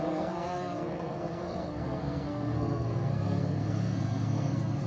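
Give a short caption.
Engines of several modified stock cars, up to 1800 cc, revving and accelerating as the pack races past on a dirt track.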